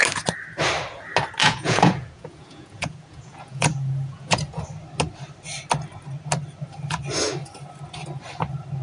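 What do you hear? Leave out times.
Pink light clay squeezed and kneaded by hand, making irregular soft clicks, crackles and taps, over a low steady hum.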